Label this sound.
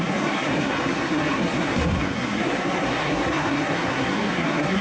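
bus engine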